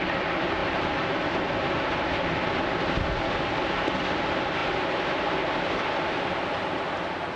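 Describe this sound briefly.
Stadium skybox tower of concrete and steel collapsing as it is pulled down: a long, loud rumble of falling debris.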